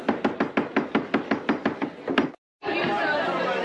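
A fast, even tapping or knocking, about seven strokes a second, over background chatter; it cuts off abruptly about two and a half seconds in.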